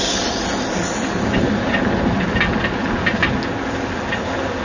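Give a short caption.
Riding a bicycle along a wet paved path.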